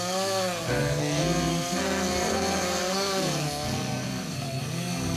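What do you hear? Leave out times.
Two-stroke chainsaw cutting into an oak trunk, the engine note dipping and recovering several times as the chain bites into the wood.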